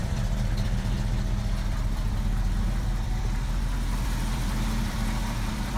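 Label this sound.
truck engine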